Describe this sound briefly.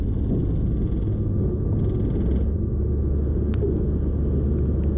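Cruise ship lifeboat's diesel engine running steadily under way, heard from aboard, with water rushing past the hull.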